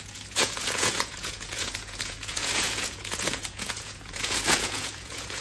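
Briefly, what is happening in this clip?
Packaging crinkling and rustling as it is handled and unwrapped, uneven throughout, with a few sharper crackles.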